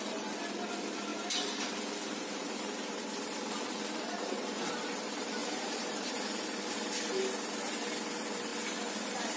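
Steady hissing background noise with faint voices in it, and one sharp click about one and a half seconds in.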